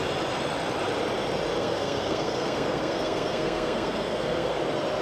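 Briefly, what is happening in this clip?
Steady din of a large exhibition hall, with radio-controlled model trucks running on a dirt course. The noise holds at an even level with no distinct events.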